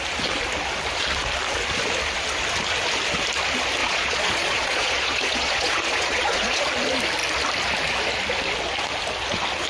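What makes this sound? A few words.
creek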